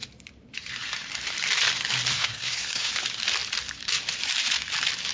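Plastic packaging crinkling as a strip of small plastic bags of diamond-painting drills and a cellophane-wrapped canvas are handled. After a short lull, a dense crackly rustle starts about half a second in and keeps up until just before the end.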